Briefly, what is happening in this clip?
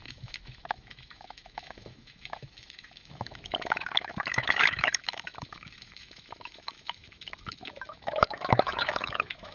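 Underwater sound through a dive camera's housing: faint crackling.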